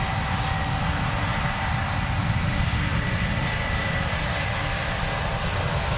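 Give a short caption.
Antonov An-124-100's four turbofan engines at high thrust on the takeoff roll: a steady loud roar with a high whine held on one pitch.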